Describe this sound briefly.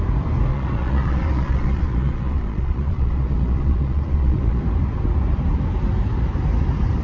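Steady road and engine drone heard from inside a car cruising on a freeway, with a deep rumble underneath.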